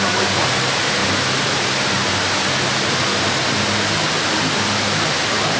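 Indoor waterfall: sheets of water cascading down a tall wall into the pool below, a steady, even rush of falling water.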